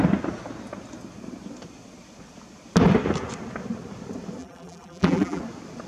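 Three aerial firework shells bursting, each a sudden boom followed by a rolling rumble that dies away over a second or two.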